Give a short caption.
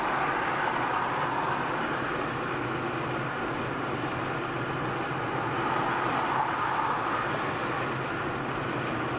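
Steady road noise of a car driving, with a low engine hum underneath.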